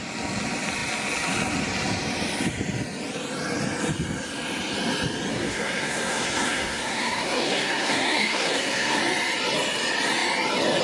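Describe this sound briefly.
Oxy-acetylene cutting torch burning through rusted steel plate with a loud, steady hiss.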